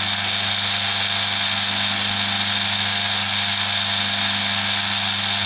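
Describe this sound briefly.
Lathe running at a steady speed: a constant whirring hum with a high whine on top, unchanged while the spinning workpiece is drilled, trimmed and sanded.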